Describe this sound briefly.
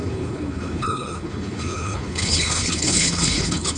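Excavator diesel engine running steadily under load.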